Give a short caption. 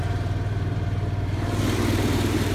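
Cub Cadet garden tractor engine running steadily while the tractor is driven across a lawn.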